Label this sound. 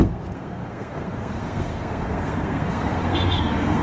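car door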